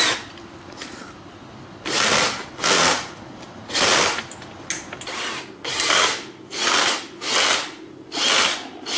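Bosch GSR 12 V Professional cordless drill running unloaded in about a dozen short trigger pulls of about half a second each, now powered by a converted lithium-ion pack at about 16 V.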